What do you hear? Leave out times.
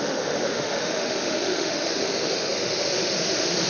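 Model jet turbine starting with a hairdryer blowing into its intake.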